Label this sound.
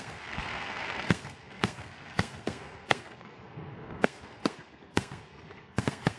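fireworks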